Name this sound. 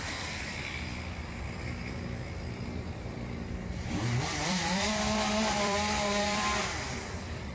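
landscaping equipment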